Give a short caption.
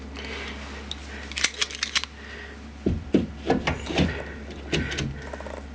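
Hand PEX compression tool and brass fittings being worked at a shower valve box: scattered sharp clicks.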